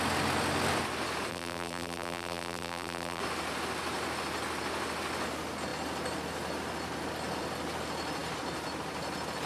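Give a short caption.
An engine running.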